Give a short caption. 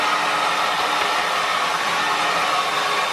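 Two handheld hair dryers running together: a steady rush of blown air with a faint hum from the motors.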